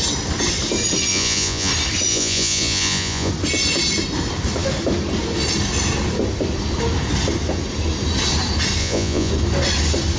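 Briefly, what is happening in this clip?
Freight cars of a CSX train rolling past close by: a steady low rumble of steel wheels on the rails, with high-pitched wheel squeal that comes and goes and repeated clicks as the wheels pass over the track.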